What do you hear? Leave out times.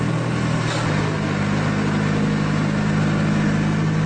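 Merlo telehandler's diesel engine running under load, its pitch rising and falling as the machine manoeuvres and lifts a stack of concrete wall panels on its forks.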